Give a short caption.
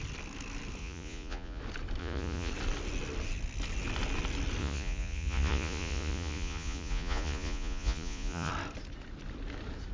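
Mountain bike running fast down a dirt trail: a steady rush of wind on the camera microphone mixed with tyre roar and rattling of the bike, easing off briefly a few times.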